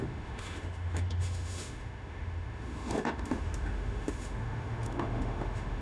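Handling noises around the engine: scattered light clicks and rustles, with one sharp click a little over three seconds in, over a low steady hum.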